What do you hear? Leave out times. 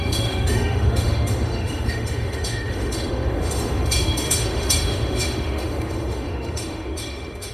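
Combine harvester engine running as it moves along a track.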